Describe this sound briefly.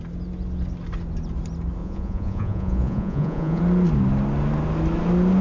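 BMW G80 M3's twin-turbo inline-six under way.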